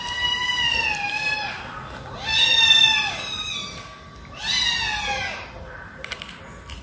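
Baby monkey giving three high, whining coo calls, the first the longest and the last falling in pitch at its end, followed by a few faint clicks.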